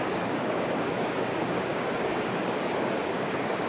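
Steady rush of flowing water, an even hiss with no breaks.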